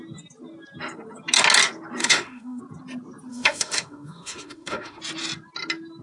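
Small plastic toy pieces clicking and clattering as they are picked up and handled on a plastic dollhouse. The loudest clatter comes about one and a half seconds in, and a few lighter clicks follow.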